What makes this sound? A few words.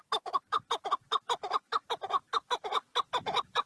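partridge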